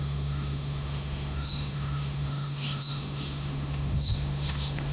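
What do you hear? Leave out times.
Red-rumped swallows chirping.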